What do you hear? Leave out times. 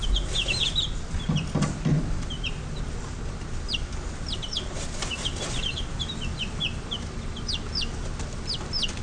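Baby chicks peeping: many short, high peeps in quick runs, going on throughout.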